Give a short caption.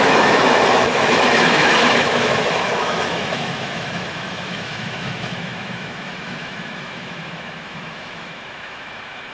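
ČD class 380 (Škoda 109E) electric locomotive pulling away.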